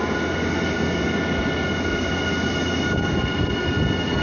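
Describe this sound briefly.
Electric multiple-unit trains, a Nankai Southern Premium 12000 series and a Semboku 7000 series, running past each other through a station.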